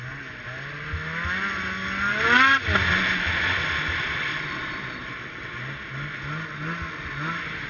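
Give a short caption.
Ski-Doo Summit X snowmobile's two-stroke engine running under way, its pitch rising and falling with the throttle.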